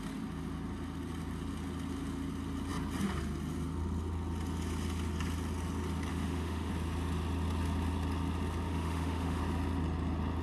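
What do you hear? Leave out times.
Amazone Profihopper 4WDi ride-on mower-collector running steadily as it picks up leaves, a low engine hum with a faint higher whine, growing louder as it comes closer.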